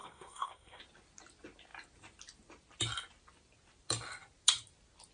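A person chewing food close to the microphone, with irregular small mouth and chewing noises. A few louder chews come past the middle, and one sharp click comes just after four seconds in.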